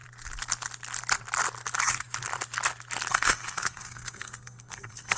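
A trading card pack's wrapper being torn open and crinkled in the hands: a dense crackle for about four seconds that thins to a few scattered crinkles near the end.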